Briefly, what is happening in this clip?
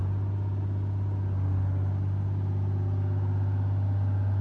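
Diesel engine of a 125B tracked excavator running steadily under load while it digs with its bucket, a constant low drone.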